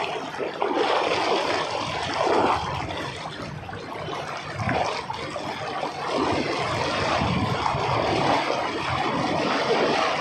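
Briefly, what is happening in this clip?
A person wading through a flowing river, water splashing and sloshing around his legs and body in uneven surges over the steady rush of the current.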